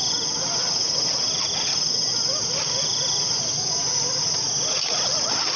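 Insects chirping in a steady high-pitched chorus, with a lower trill that comes and goes about once a second. A few clicks and scuffs near the end.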